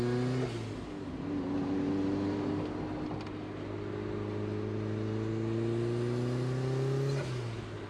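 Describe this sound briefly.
Turbocharged 1999 Mazda Miata's 1.8-litre four-cylinder, heard from inside the cabin while accelerating on a 3.6 final drive.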